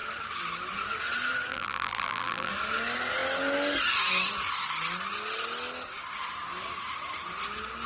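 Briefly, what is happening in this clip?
BMW 3 Series sedan drifting on a skid pad: the engine revs up and down again and again while the rear tyres spin and squeal.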